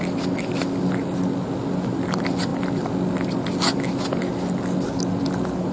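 Cat chewing a raw day-old chick: irregular wet clicks of teeth and tongue, busiest in the first half, with one louder click about three and a half seconds in. A steady low hum runs underneath.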